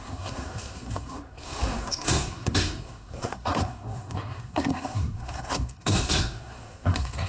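Irregular clicks, taps and knocks of hand handling, as the plastic cap is put back onto a brake master cylinder reservoir and screwed down.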